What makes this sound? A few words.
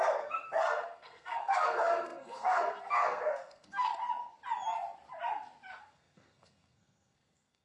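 dog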